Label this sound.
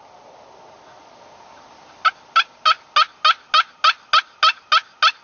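turkey call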